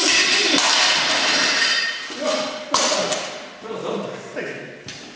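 Steel practice swords clashing in a sword-and-buckler exchange: a sharp strike that rings on for about two seconds, with further strikes about half a second in and about three seconds in.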